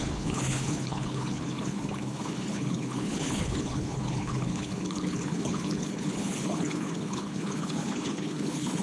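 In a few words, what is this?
river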